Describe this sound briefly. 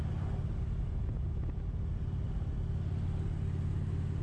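Harley-Davidson Electra Glide's V-twin engine running steadily under way, with rushing wind and road noise.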